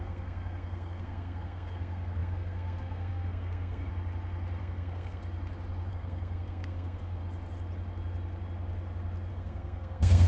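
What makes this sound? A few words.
locomotive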